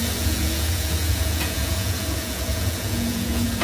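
Steady hiss and low hum of a gas stove burner under a pan of frying chow mein. A utensil clatter starts right at the end.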